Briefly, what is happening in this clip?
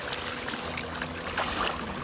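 Shallow seawater lapping and splashing at the shoreline as a dachshund wades in and swims out, with a few louder splashy patches.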